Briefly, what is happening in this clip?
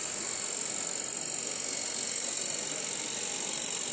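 Wood lathe turning with a gouge cutting the spinning workpiece: a continuous rasping hiss of shavings coming off.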